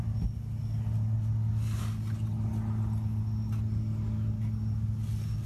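A steady low hum, holding one pitch with a fainter overtone at twice that pitch.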